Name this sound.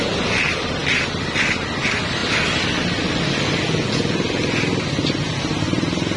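traffic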